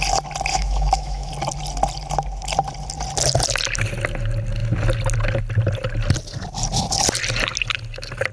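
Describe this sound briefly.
Lake water splashing and sloshing over a swamped Sabot sailing dinghy, with wind rumbling on the microphone.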